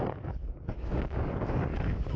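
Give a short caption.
Handling noise from fingers rubbing and knocking on a wet action camera right at its microphone: a loud, dense rustle and rumble with many knocks.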